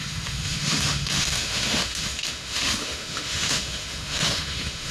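Dry leaf litter and soil rustling and crunching unevenly as the ground is disturbed, with several sharper crackles.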